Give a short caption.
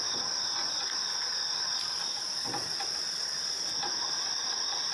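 Night insect chorus of crickets or katydids: a steady high trill with a fast pulsing chirp beneath it, unbroken throughout. A few faint clicks and scratches sound over it.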